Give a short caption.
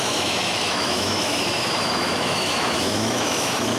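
Scania R500 V8 truck engine running while stationary with its exhaust pipe opened: a loud, steady noise with a thin high whine that wavers in pitch.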